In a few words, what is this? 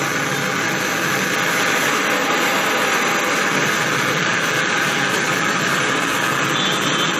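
blow torch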